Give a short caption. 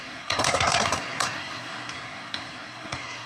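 Typing on a computer keyboard.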